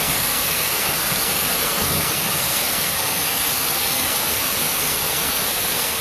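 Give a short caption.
Heavy rain falling steadily on a paved street, a dense even hiss.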